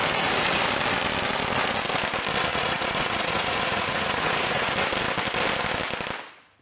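Ground fireworks going off: a dense, rapid run of loud firecracker bangs and crackling that dies away about six seconds in.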